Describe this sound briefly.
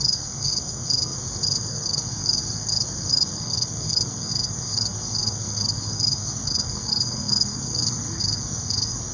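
Insects calling steadily outdoors.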